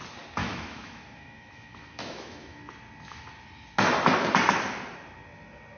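Practice swords knocking together in a stage fight: a few dull strikes, then, about four seconds in, a louder clatter lasting about a second as one sword is knocked out of a hand and hits the floor.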